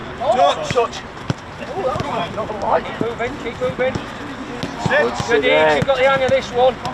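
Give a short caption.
A football being struck with sharp, separate thuds during a quick passing drill on grass, among players' indistinct shouts and calls.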